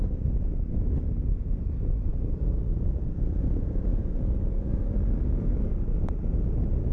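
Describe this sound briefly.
Wind rushing over the microphone.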